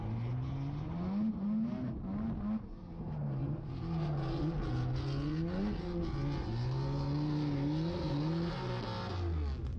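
Drift car engine revving up and down from inside the cabin, its pitch rising and falling with the throttle. From about four seconds in until near the end, a dense tyre screech joins it as the car slides sideways with its rear tyres spinning and smoking.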